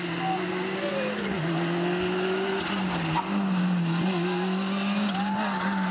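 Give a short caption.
Rally cars driven hard one after another through tarmac corners, their engines revving up and dropping back repeatedly through gear changes, with tyre squeal and skidding.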